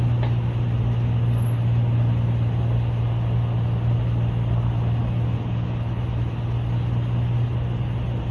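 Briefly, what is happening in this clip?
Nissan Titan's 5.6-litre V8 running steadily with the truck in gear and four-wheel drive, its wheels spinning free off the ground: a constant low hum. The front differential is a mismatched 2.937 ratio against the 3.357 rear.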